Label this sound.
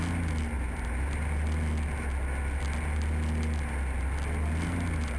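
car engine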